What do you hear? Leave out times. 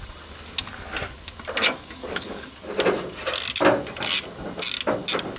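Socket ratchet clicking as it backs off a 13 mm nut.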